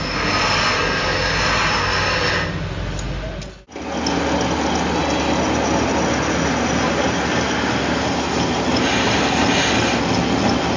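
A metal lathe runs with a tractor trolley rear axle spinning in it, making a steady mechanical hum with a grinding hiss. A higher hissing noise rises over it for a couple of seconds near the start and again near the end. The sound breaks off for a moment about three and a half seconds in.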